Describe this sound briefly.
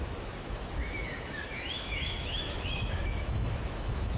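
Small songbirds singing in woodland, repeated runs of quick high chirping notes.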